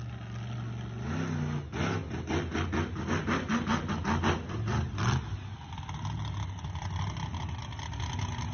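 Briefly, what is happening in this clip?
Monster truck engine revving.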